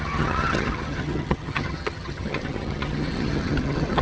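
Electric mountain bike rolling along a dirt forest track, heard from a helmet camera: steady low rumble of tyres and wind on the microphone, with a few light clicks and rattles from the bike.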